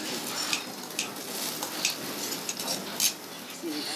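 Beef short ribs sizzling on a tabletop barbecue grill, a steady hiss, with a few light clinks of chopsticks and dishes.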